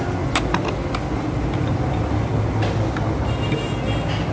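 A steady low mechanical hum, with a few light clicks and taps in the first second or so as a fuel filter cartridge is fitted by hand against its metal filter head.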